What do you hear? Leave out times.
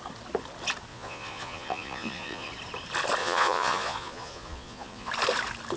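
Small scattered clicks and knocks of a rod and reel being worked from a bass boat's deck, over a faint steady hum.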